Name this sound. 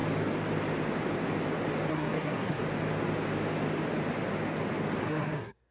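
machinery noise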